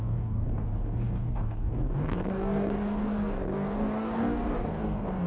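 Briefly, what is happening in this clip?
Historic rally car's engine heard from inside the car, driven hard: it revs up through several quick gear changes, holds a high steady note at speed.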